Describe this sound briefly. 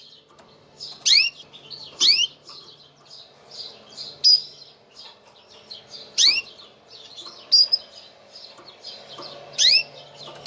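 Female canary's mating call.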